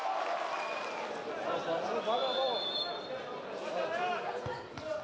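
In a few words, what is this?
shouting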